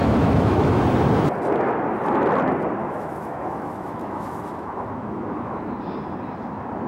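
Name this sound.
wind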